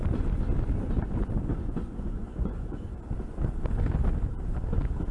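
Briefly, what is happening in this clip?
Steam-hauled heritage train's carriages running on the track, heard from an open carriage window.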